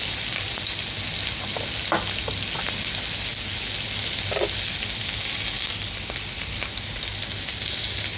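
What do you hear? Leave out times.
Thin slices of pork sizzling on an electric grill plate.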